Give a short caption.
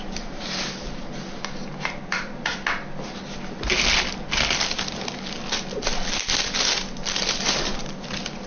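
Plastic and metal parts of a Nokia N93 phone being handled and fitted together by hand.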